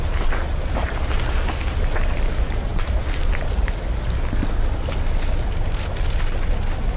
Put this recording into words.
round walk in the city park near midnight with full moon rising, variety of fallen leaves, fluid ambiance with rivulets due to intense rainy day - part 1